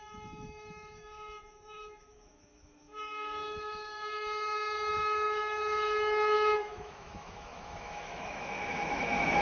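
WAP-7 electric locomotive horn sounding two long blasts as the express approaches, the second louder and longer. It is followed by a rising rush of wheel and rail noise as the train arrives at speed, about 130 km/h.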